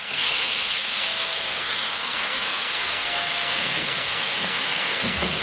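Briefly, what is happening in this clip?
Steam hissing from J class steam locomotive J515, blowing out low at the front around the cylinders. The hiss is steady.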